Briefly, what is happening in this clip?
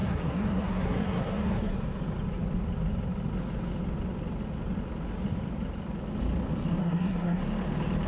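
Road vehicle driving: steady engine hum and tyre-and-road noise.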